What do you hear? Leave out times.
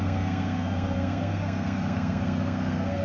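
Case CX330 excavator's Isuzu six-cylinder turbo diesel engine running steadily while the boom, arm and swing are worked.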